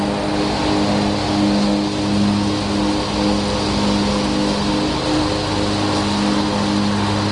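Commercial walk-behind lawn mower's engine running steadily while cutting grass: a constant drone that swells and fades slightly.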